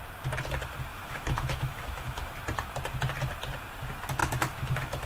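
Computer keyboard typing in several short bursts of keystrokes with brief pauses between them, fairly faint.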